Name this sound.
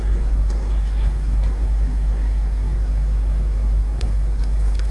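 electrical hum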